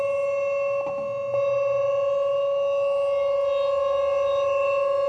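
Thunderbolt 1000 and Whelen 2810 siren setup sounding the alert signal: one steady, unwavering tone with overtones, neither rising nor falling. The tone dips slightly with a faint knock about a second in, then comes back at full level.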